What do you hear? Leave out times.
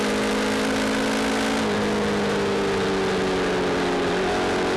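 Dirt bike engine heard from a mount on the bike, revving up and shifting up through the gears.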